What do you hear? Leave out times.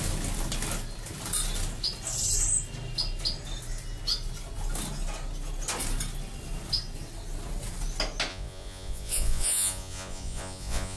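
Caged Bengalese and Gouldian finches giving short scattered chirps and fluttering their wings, with a few light clicks and knocks from the cage.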